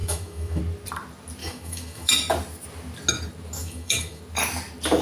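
Metal fork clinking against a ceramic plate while twirling spaghetti: about five sharp clinks, the loudest about two seconds in.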